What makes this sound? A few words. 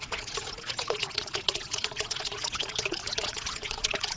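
pouring water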